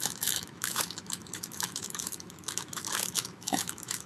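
Clear plastic baggie crinkling and crackling in the hands as a wet paper towel is worked into it: faint, irregular crackles, busiest in the first second or so.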